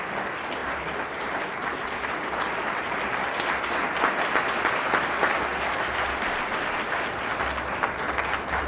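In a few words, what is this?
applause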